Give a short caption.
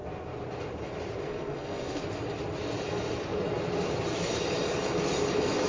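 Electric passenger trains running on the line, wheels rumbling and clacking over the rails.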